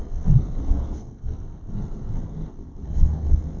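A pause in speech filled by an uneven, low rumble of room noise, with no distinct event.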